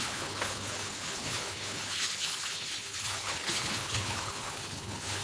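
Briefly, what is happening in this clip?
Wet squelching and squishing of marinated mutton pieces being kneaded by hand in plastic gloves, working the yogurt-and-oil spice paste into the meat in a plastic bowl. Continuous irregular wet crackle, with a faint low hum underneath.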